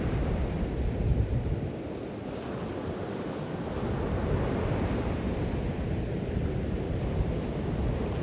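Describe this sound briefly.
Small surf waves breaking and washing up a sandy beach.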